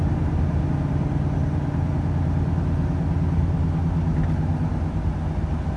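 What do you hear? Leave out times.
Volvo FH 500 truck's 13-litre straight-six diesel engine running, a steady low drone whose pitch shifts slightly as the truck drives. A few faint clicks and rattles come through now and then.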